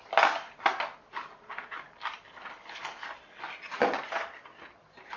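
Parts of a rubber-band-powered model plane kit being handled and put down on a desk: irregular clicks, taps and rustles, loudest about half a second in and again a little past the middle.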